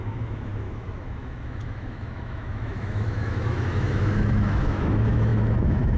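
A motor vehicle's engine running at idle close by, a low steady hum over street noise, getting louder from about halfway through.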